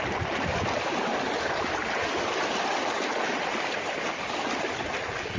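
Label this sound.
sea waves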